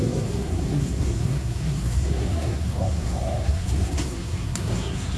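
A dove cooing faintly in the background, with a few light clicks from the aluminium wire as it is wrapped around a bonsai branch.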